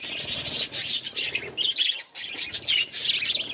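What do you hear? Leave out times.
Several budgerigars chirping and chattering busily.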